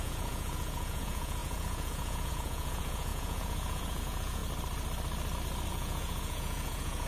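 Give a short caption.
Motorcycle engine idling steadily with its valve cover removed, the rocker arms and valves working in the open cylinder head. A fast, even firing pulse with a steady whine.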